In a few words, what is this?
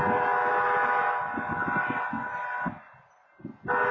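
wayside horn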